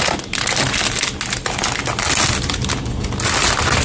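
Plastic wrappers of biscuit rolls and cracker packets crinkling and rustling irregularly as a hand moves and sorts them, dipping a little about three seconds in.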